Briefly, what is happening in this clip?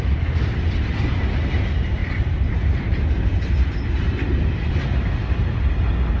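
Container freight wagons rolling past at close range: a steady low rumble of steel wheels on the rails, with a few brief clicks and clanks.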